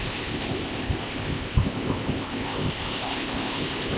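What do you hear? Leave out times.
Sea surf breaking on a sand beach, mixed with wind buffeting the microphone as a steady low rumble, with a few brief bumps.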